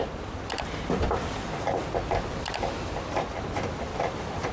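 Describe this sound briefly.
Screwdriver working a screw in a scooter's grab-rail mounting: a run of small, uneven metallic clicks and ticks.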